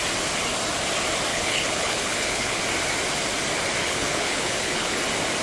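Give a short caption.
RevAir vacuum blow dryer running: a steady rush of air with a motor whine.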